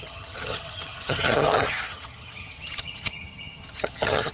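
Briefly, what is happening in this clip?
Spring birdsong: several small birds chirping and singing on and off. A handful of short knocks and clatters break in.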